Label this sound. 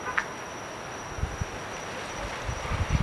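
ambient noise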